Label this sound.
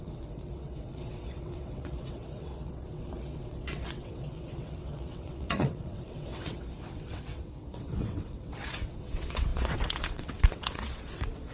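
rustling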